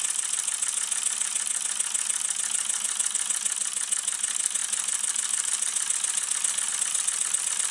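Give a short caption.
Gas-fired Mamod SP7 twin sleeve-valve model steam engine running steadily, with a fast, even beat over a constant hiss.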